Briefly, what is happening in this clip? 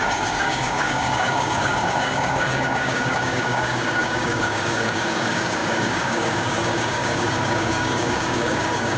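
A rotary veneer peeling lathe runs as its knife peels a continuous thin sheet from a spinning poplar log. The sound is a steady machine whine over a dense rattling clatter.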